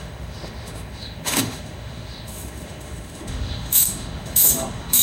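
A few sharp, irregular clicks and light clinks of hand tools and engine parts being worked on, over a faint low hum. The clicks come more often in the second half.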